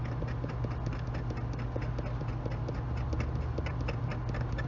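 Curved hobby-knife blade scraping a small styrene kit part, making rapid, irregular little scratching ticks as it shaves an ejector pin mark smooth. A steady low hum runs underneath.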